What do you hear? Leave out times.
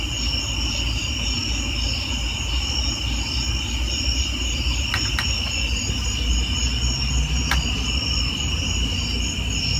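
A steady chorus of night insects chirping.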